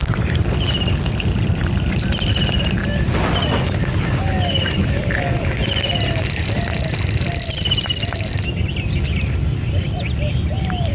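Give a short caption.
Outdoor ambience with birds calling over a constant low rumble. A quick run of short, high chirps comes first.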